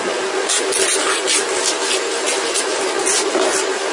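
Crisp puchka (pani puri) shells being cracked open by hand and crunched while eating: a string of short, dry crackles and clicks over a steady low hum.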